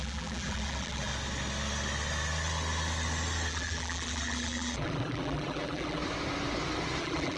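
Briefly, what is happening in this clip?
Claas Xerion 4500 Trac tractor's diesel engine running steadily under load while pulling a Horsch Focus 6TD strip-till drill: a low, even drone.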